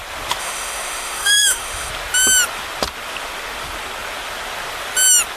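A bird calling three times: short, clear notes that each rise and fall in pitch, two close together and one about three seconds later.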